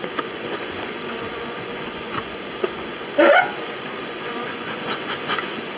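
A hive tool and hands working a wooden nuc box, making light clicks and scrapes, with one louder, brief scrape about three and a half seconds in.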